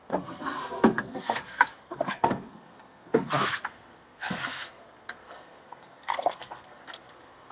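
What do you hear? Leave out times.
Cardboard box full of wood shavings dragged and scraped out from under the machine, in irregular rubbing and scraping bursts with sawdust shifting.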